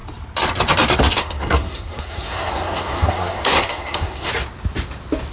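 A fold-up bed being swung up against the wall: a run of rattling, clattering knocks from its frame and hardware, a scraping rush as it moves, then a sharp knock about three and a half seconds in, followed by a few lighter knocks.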